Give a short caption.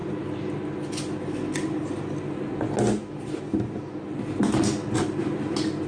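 Kitchen knocks of a steel knife, plantain slices and a plastic bowl against a plastic cutting board. There are a few sharp clacks.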